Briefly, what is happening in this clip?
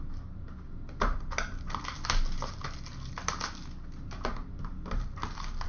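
Thick plastic wrapping being torn and crumpled off small trading-card boxes by hand: irregular crinkling and crackling that goes on throughout.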